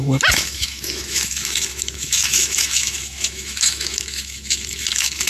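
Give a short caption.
Crackling, crinkling rustle of a string snare, feathers and dry ground litter being handled.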